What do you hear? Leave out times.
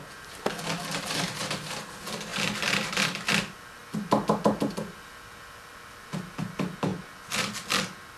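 A kitten's paws scampering and skidding across a hardwood floor.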